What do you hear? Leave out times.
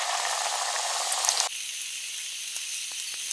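Hot oil sizzling steadily as curd-cheese doughnuts deep-fry in a stainless steel pot.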